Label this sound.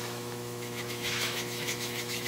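paintbrush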